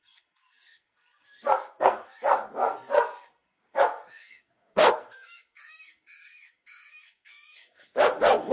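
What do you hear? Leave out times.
English Springer Spaniel barking in repeated bursts of several loud barks, about half a dozen bursts. It is reacting to a predator call from a coyote-hunting video on a laptop, which it takes for an animal. Fainter pulsing tones from the laptop come in between the bursts.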